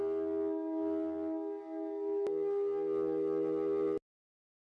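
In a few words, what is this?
intro music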